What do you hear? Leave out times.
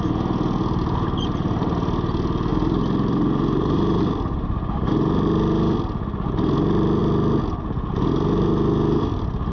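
Go-kart engine running as the kart is driven, its note rising and falling with the throttle.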